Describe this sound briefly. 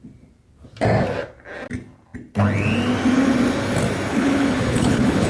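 A few short knocks.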